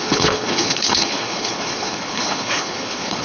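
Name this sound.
cat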